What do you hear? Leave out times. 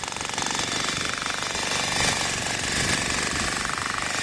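Electric demolition breakers chiselling into a concrete slab: a continuous, rapid, even hammering with no pause.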